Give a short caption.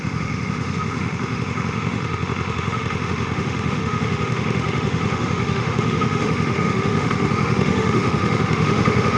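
Single-cylinder diesel engine of a walking power tiller running steadily while tilling soil, a rapid, even firing beat that grows louder as the machine comes closer.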